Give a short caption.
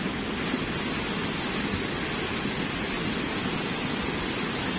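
Lahar from Mount Semeru, a volcanic mudflow of ash-laden water, rushing down a river channel: a steady, loud rumble of churning torrent.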